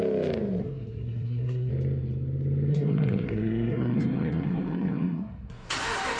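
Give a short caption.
Straight-piped 5.7L Hemi V8 in a Ram 1500, its muffler replaced by a straight pipe, revved up and down several times, with a deep rumble between revs.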